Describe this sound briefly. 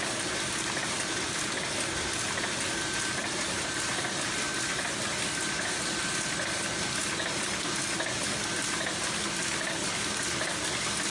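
Heidelberg GTO 52-4 four-unit sheetfed offset press running: a steady, dense mechanical clatter of fast ticks with a steady high tone.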